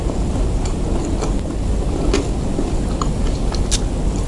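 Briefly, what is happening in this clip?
A person chewing crisp food close to the microphone.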